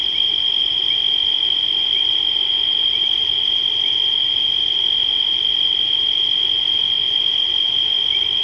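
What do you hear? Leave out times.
Night chorus of insects and frogs at a waterhole: a loud, steady high-pitched trill.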